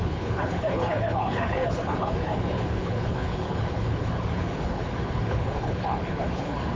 碧潭風景區, 新店區, New Taipei City - Visitor
Holiday and Visitor, Footsteps
Zoom H2n MS+ XY
New Taipei City, Taiwan, 28 July 2015